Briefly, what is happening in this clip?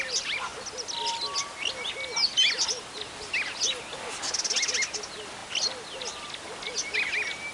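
Birds calling outdoors.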